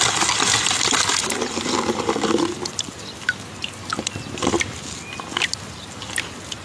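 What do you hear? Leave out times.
Water and sand swishing and rattling in a plastic gold pan as it is swirled and tilted, washing the light material out over the riffles.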